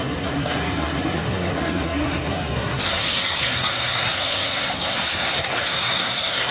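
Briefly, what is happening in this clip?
Komatsu PC130F hydraulic excavator running steadily while working through broken concrete rubble, with scattered knocks and crunches from the bucket.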